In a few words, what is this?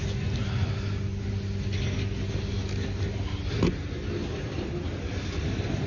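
car engine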